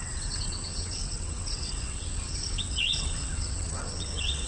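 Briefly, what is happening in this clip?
Outdoor nature ambience: insects keep up a steady high-pitched buzz with short pulsing trills, a bird gives a few brief chirps, and a constant low rumble sits underneath.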